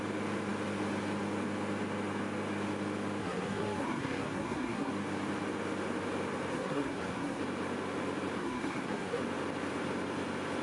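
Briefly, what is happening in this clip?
Cessna 206's six-cylinder piston engine and propeller running steadily on final approach, heard from inside the cabin with airflow noise.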